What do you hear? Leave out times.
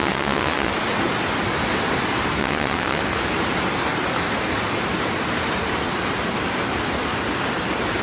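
Swollen mountain creek rushing over rocks in whitewater: a loud, steady rush of water.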